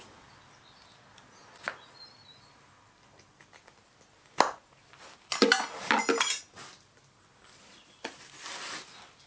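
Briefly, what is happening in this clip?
Sharp metallic taps and clinks from a thin metal hand tool worked in the green-sand cope of a wooden moulding flask.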